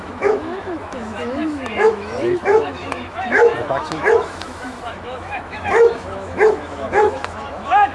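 A dog barking repeatedly, mostly in pairs of short barks, with voices talking underneath.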